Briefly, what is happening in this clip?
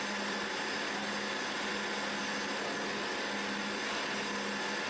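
CNC roll turning lathe running while its tool cuts grooves into a metal roll: a steady machine noise with a low hum and a steady high whine.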